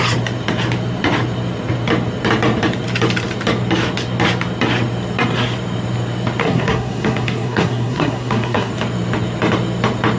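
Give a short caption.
Two metal spatulas chopping and scraping ice cream mix on a steel cold plate for rolled ice cream: rapid clacks and scrapes of metal on metal, with a steady low hum underneath.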